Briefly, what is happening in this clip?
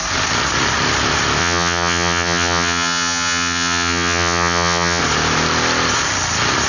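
LEGO two-cylinder vacuum engine running on a vacuum cleaner's suction: the cleaner's steady whine with a whistle, and the fast plastic clatter of the pistons and valves.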